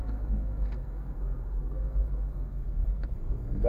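Car driving slowly, heard from inside the cabin: a steady low engine and road rumble.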